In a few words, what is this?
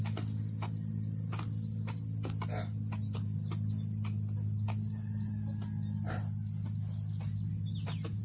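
rooster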